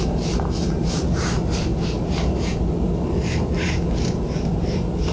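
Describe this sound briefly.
Soft whispered counting under the breath.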